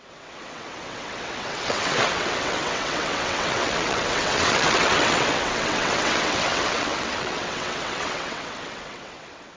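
Ocean surf washing onto the shore, fading in at the start and out near the end, with surges about one and a half and four and a half seconds in.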